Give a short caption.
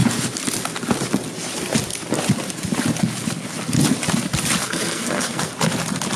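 Packing tape and plastic shipping wrap being torn and peeled off a cardboard box, a dense run of irregular crackles and rips, with the cardboard rubbing and knocking as the box is handled.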